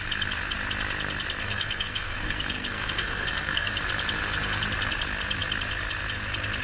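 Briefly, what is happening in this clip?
Microlight trike's engine running at low power during taxi, a steady drone with a fast, even pulsing.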